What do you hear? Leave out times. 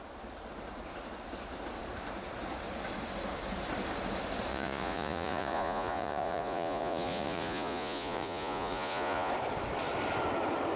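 Steam-hauled passenger train, BR Standard Class 7 'Britannia' Pacific 70000 with its coaches, passing at speed. The noise builds as it approaches, the coach wheels clatter loudly over the rail joints as they go by.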